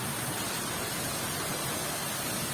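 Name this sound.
rain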